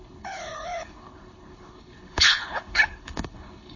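Small puppy whining and yipping: a short cry, then a wavering whine about half a second long. Past the middle comes one sharp, loud yip and a shorter yip after it.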